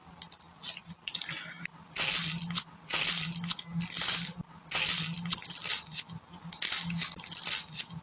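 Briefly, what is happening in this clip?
A ball of clay with a dried, hardened crust being squeezed and torn open by hand, the crust cracking and crackling in many sharp, irregular cracks that come in clusters with short pauses between. A steady low hum runs underneath.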